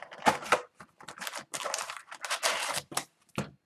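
A cardboard retail box of hockey card packs being torn open and the wrapped packs pulled out. It makes a series of short tearing, rustling and crinkling noises with brief pauses between them.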